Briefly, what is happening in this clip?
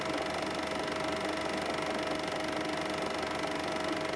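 Cine film projector running: a steady mechanical whirr with a constant high hum that does not change.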